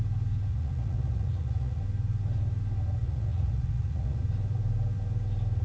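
Steady low background hum with a few faint steady higher tones above it, unchanging throughout; no speech.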